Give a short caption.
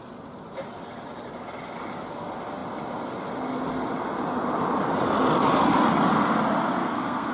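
Volvo FL fire engine's diesel engine idling, a steady hum.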